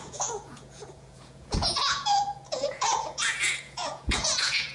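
Baby laughing in repeated short bursts, starting after a quiet second or so. Two dull thumps, a couple of seconds apart, each come just before a burst of laughter.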